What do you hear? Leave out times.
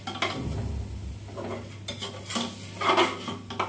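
Metal spatula scraping and clanking against an aluminium pot in irregular strokes, stirring masala as it roasts (bhuna) on the gas flame.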